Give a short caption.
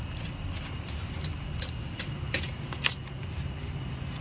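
Metal chopsticks clicking lightly and irregularly against a pan of boiling broth and a plastic meat tray while beef slices are dropped in, over a steady low rumble.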